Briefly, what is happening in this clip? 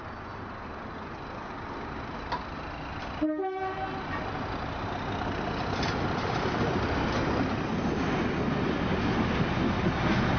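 A train of a Class 37 diesel locomotive and coaches passing close by at speed, building to a steady loud rumble of wheels and engine.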